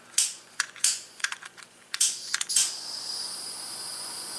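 Handheld butane torch lighter's igniter clicking over and over without lighting, then catching about three seconds in to a steady hissing jet flame.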